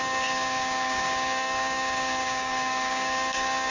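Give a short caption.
Steady electrical hum of an egg incubator, several held tones at once.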